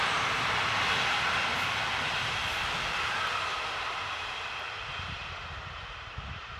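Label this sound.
freight train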